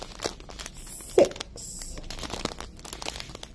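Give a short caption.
Small plastic zip-lock bags of diamond painting drills crinkling and rustling as they are handled and sorted in the hand.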